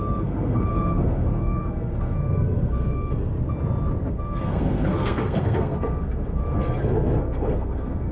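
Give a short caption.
Heavy truck's backup alarm beeping at an even, quick pace over the low, steady running of the diesel rig as the lowboy manoeuvres.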